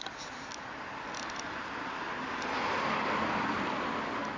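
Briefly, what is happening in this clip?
Handling noise.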